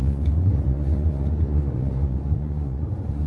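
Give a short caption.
Car driving through city traffic: a steady low rumble of engine and road noise.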